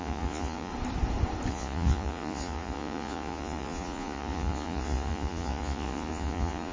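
Fingers squishing and mixing wet rice and dal on a stainless steel plate: soft wet squelching with many small clicks, over a steady background noise.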